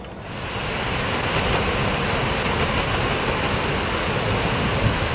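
Steady rushing noise of ocean surf, fading in about half a second in and holding even.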